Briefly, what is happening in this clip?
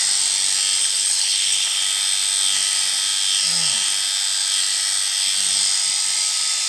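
Electric sheep shears running steadily as they cut through a ram lamb's fleece: a high, even buzz.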